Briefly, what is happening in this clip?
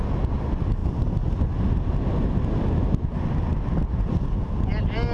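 Wind rushing over the microphone of a camera on a paraglider in flight, a loud, steady buffeting rush.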